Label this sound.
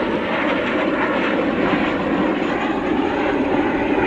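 jet engine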